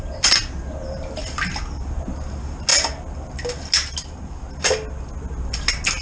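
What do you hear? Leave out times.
Water splashing and slapping in a flooded drain chamber as a drain-cleaning lance is worked in it: about a dozen short, sharp splashes at irregular intervals over a steady faint hiss.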